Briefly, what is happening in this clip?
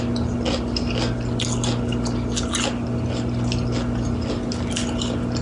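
A person chewing a crunchy raw vegetable salad, with many short crisp crunches close to the microphone, over a steady low hum.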